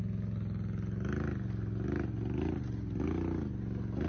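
A vehicle engine revving up and down again and again, its pitch rising and falling five or six times, as the vehicle works to push through deep sawdust.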